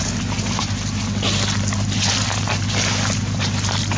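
Footsteps crunching through dry leaf litter, several light irregular crunches a second, over a steady low hum.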